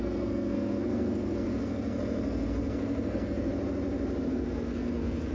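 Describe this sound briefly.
Ford Mustang GT's V8 engine running steadily just after being started, its note shifting a few times, on the first start after a transmission and clutch swap.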